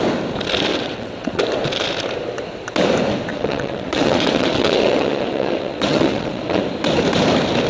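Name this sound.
fireworks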